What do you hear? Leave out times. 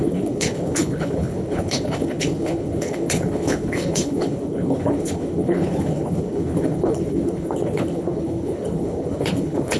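Close-miked chewing and mouth sounds of a person eating fried rice and chicken by hand.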